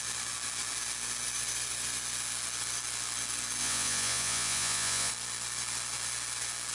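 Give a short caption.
Rotary spark gap firing continuously, a steady hiss of rapid sparks over the whir of the brushless AC blower motor that spins it, with a steady low electrical hum underneath.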